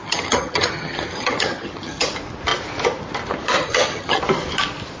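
Steel screwdriver clicking and scraping against the shifter parts deep inside an outboard lower-unit gearcase: a run of irregular small metallic clicks and taps.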